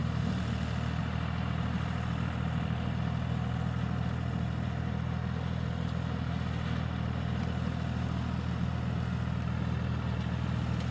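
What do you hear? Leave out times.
Ferrari Cobram 65 RS tractor's diesel engine running steadily while the tractor mows tall, uncut grass.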